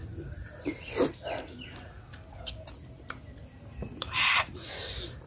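Eating sounds: metal spoons clicking and scraping on green mango, with mouth noises, and a short, loud hissing sound about four seconds in. Birds chirp in the background.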